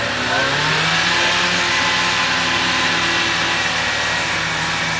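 Suzuki Samurai's four-cylinder engine pulling under load while wading a flooded creek, its pitch rising a little about half a second in and then holding steady, with water splashing and rushing around the wheels.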